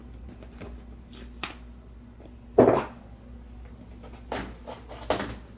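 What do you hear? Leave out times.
A plastic Cricut cutting mat with a cut gasket sheet on it being handled: scattered rustles, clacks and taps.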